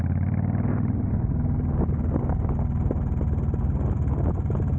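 Honda Fury's V-twin engine running through a Cobra Speedster Swept exhaust while the motorcycle is ridden along at a steady speed, a low, even exhaust note.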